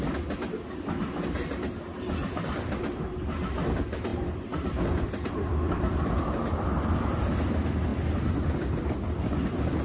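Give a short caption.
Freight train of tank cars rolling past close by: a steady loud rumble of steel wheels on rail, with repeated clickety-clack as wheel sets cross rail joints.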